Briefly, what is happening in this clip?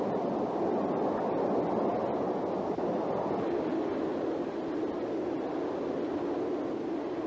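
Steam train running at speed: a steady rushing noise with no distinct chuffs.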